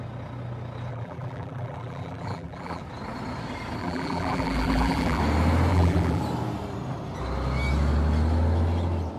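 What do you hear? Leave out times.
A truck's engine starts with a sudden catch and idles.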